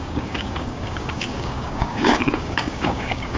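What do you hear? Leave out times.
A person eating hot instant ramen noodles: short slurps and chewing at irregular intervals.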